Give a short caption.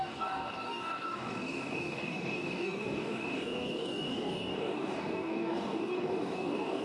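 R160 subway train pulling out of a station and accelerating.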